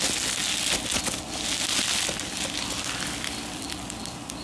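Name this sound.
slime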